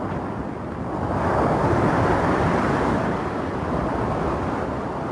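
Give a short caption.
Small waves breaking and washing up over a beach of rounded stones.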